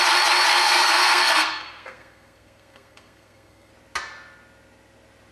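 DeWalt cordless grease gun's motor running for a little under two seconds with a steady whine as it pumps grease into the engine stand's geared head. A single sharp metallic click follows about three and a half seconds in.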